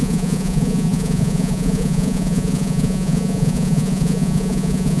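Steady low hum with hiss, and a fainter higher tone pulsing a little faster than once a second: the noise of a silent cine film's transfer, with no penguin calls heard.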